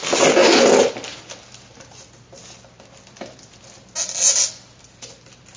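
Clear plastic shrink wrap crinkling and tearing as it is pulled off a cardboard board-game box: a rustle of about a second at the start, then a shorter, sharper one about four seconds in.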